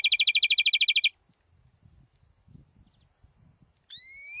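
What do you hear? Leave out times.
European greenfinch calling.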